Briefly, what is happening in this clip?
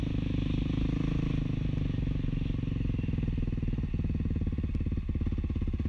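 Beta 500 dual-sport motorcycle's single-cylinder four-stroke engine running through a new FMF 4.1 muffler, pulling steadily under load with its pitch shifting with the throttle.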